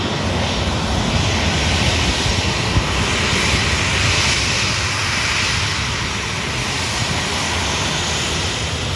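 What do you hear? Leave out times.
Boeing 737 twin jet engines at low taxi power as the airliner rolls past close by on the runway: a steady rumble and hiss that grows louder.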